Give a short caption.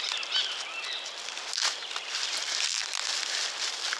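Plastic bag wrapping being torn and crinkled by hand, in irregular short bursts of rustling and ripping.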